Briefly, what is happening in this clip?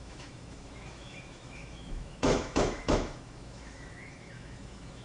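Sharp knocks on a butcher block countertop as it is tapped into position to sit square to the wall.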